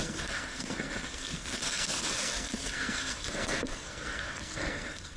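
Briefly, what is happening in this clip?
Mountain bike riding over rough trail: a steady rush of wind and tyre noise with frequent rattles and knocks from the bike.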